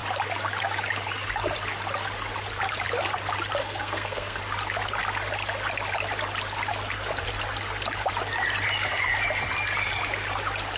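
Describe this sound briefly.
Aquarium aeration bubbling and trickling in the shop's tanks, a steady crackling water sound over a low steady hum, with a few faint chirps.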